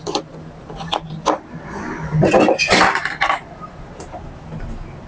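Clicks and clattering from an Epson L3210 ink-tank printer being handled and started on a colour copy: a few sharp clicks, then a louder burst of clattering about two seconds in, over a low steady hum.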